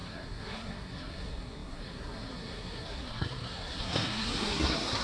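Sea surf washing against a rocky jetty, with wind on the microphone. From about four seconds in a wave surges up over the rocks and the wash grows louder. There is a short knock near the end.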